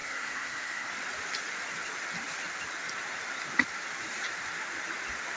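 Steady rush of running spring water, with one sharp click about three and a half seconds in.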